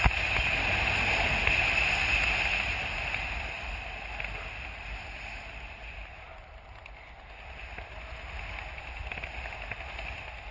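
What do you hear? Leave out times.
Wind rushing over the camera's microphone during a descent under an open parachute, gusting and buffeting unevenly.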